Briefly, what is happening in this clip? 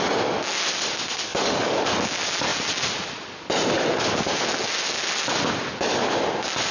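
Aerial fireworks bursting overhead in a rapid string.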